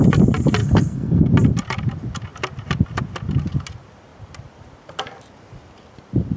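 Ramrod being driven down the barrel of a 12-gauge muzzleloading shotgun to seat the cards on the powder charge: a quick run of clicks and knocks for about four seconds, then quieter, with a couple of single knocks near the end as the ramrod comes out.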